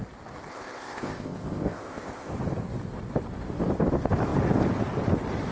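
Wind rushing over a moving camera's microphone, with the hiss and scrape of riding through snow, louder in the second half and broken by a few short knocks.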